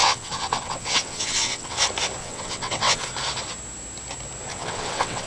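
A greyhound sniffing right at the microphone, with short, irregular rustles as her head and fur brush against the camera.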